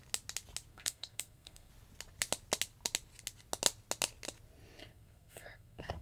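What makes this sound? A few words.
fingernail tapping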